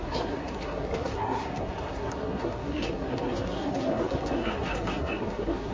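Outdoor ambience of indistinct distant voices, with small birds chirping: a series of short high chirps in the second half.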